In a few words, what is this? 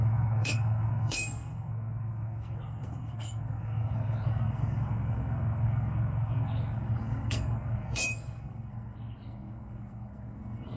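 hammer on anvil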